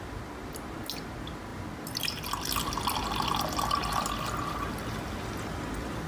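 Warm water poured from a jug into a ceramic mug, splashing and filling for about two and a half seconds starting about two seconds in, after a few faint clicks.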